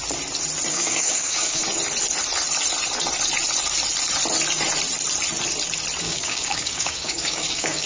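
Cubed potatoes deep-frying in hot oil in a karahi, a steady sizzle that grows louder about half a second in. The potatoes are nearly done, turned reddish-brown, and are being stirred and lifted out with a metal slotted spoon.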